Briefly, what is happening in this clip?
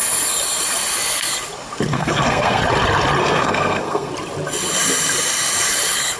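A scuba diver breathing through a demand regulator, heard from an underwater camera housing. Hissing inhalations alternate with noisy gushes of exhaled bubbles, about five slow breaths in all.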